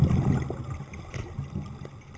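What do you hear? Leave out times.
Underwater breathing of a diver on a regulator.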